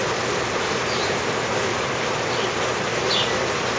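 Steady whirring drone of desktop computer cooling fans running, with a few faint, short high chirps over it.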